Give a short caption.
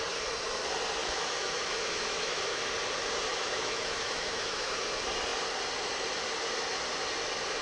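Steady rushing air from an electric blower driving up at a long-sleeved cotton T-shirt, with the fabric fluttering in the airflow. The rush holds at one even level throughout.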